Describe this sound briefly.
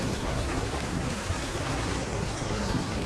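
Small waves lapping and breaking on a pebble beach, water washing in over the stones in a steady wash.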